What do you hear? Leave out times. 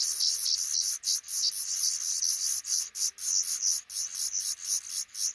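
Black redstart nestlings begging at a parent's feeding visit.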